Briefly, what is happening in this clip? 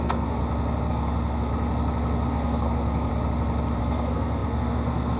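Propeller plane's piston engine running steadily, heard from inside the closed cockpit.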